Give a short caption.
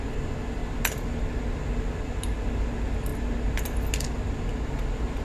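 Small metal lock parts being handled while a lock cylinder is taken apart.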